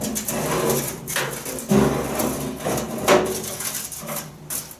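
Irregular knocks, clatter and sharp clicks as a small countertop toaster oven's door is opened and its metal tray handled.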